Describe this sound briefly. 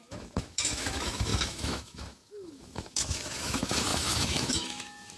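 Gravel and small stones raked with a flat wooden-bladed rake, the stones scraping and clinking. It comes in several strokes with short pauses between them.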